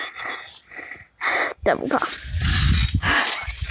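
Short, quick breaths close to a phone microphone, then low rumbling wind and handling noise as the phone is swung about in fast movement.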